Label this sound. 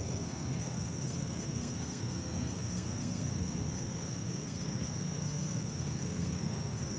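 insects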